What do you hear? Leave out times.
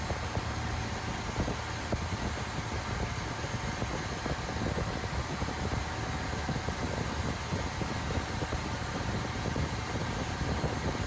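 Outrigger boat's engine running steadily under way: a loud, continuous low drone under a rushing haze.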